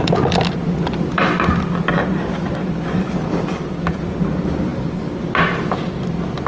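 Clicks and knocks of a cable and its plug being handled and coiled by hand close to the microphone, with two sharper knocks about one and a half seconds in and near the end, over a low steady hum.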